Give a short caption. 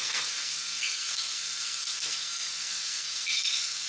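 LEGO Technic 42055 bucket wheel excavator's Power Functions motor drives the plastic conveyors with a steady whirr. Small LEGO pieces clatter off the conveyor into the toy dump truck's bed in scattered clicks.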